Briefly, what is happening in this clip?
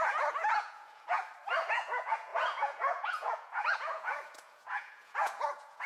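Laika hunting dogs barking rapidly and without letup up at a tree. This is the steady treeing bark that signals the dogs are holding a marten hidden in a tree hollow.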